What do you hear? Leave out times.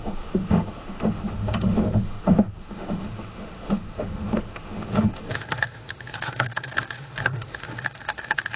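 Canoe moving along a river.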